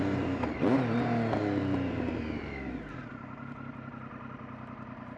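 Motorcycle engine revving hard, its pitch falling about two to three seconds in as it drops back to a quieter, steady run.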